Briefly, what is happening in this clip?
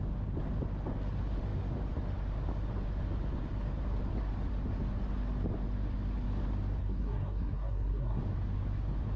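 A small sailboat's engine running steadily under way, a low even drone, with wind buffeting the microphone.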